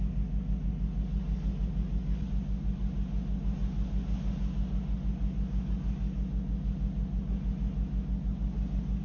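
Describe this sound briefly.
Ship's engine running: a steady low hum with a fast, even throb.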